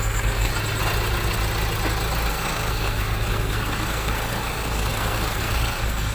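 Thaco dump truck's diesel engine idling with a steady low rumble.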